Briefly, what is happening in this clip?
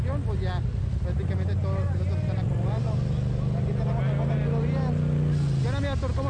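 Several off-road side-by-side UTV engines idling in a loud, steady low drone, with voices chattering over them.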